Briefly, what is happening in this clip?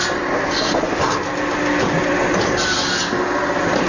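Japa 700 firewood processor running steadily on its electric power pack, a constant mechanical hum.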